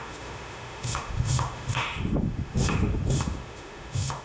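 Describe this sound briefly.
Chef's knife slicing a red onion into thin rings on a wooden cutting board: a run of short knocks of the blade meeting the board, in two spells with a quieter gap between them.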